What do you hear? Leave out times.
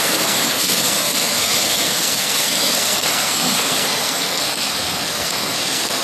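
Sea surf washing and foaming around shoreline rocks.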